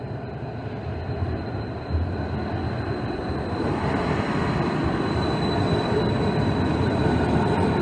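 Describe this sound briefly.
Stadtbahn light-rail train moving through an underground station.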